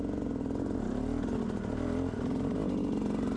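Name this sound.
dirt bike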